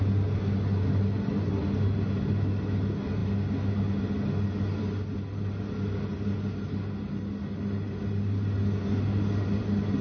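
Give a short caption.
Empty iron ore wagons rolling past on the track, a steady low rumble of steel wheels on rail, with faint high-pitched wheel squeals now and then.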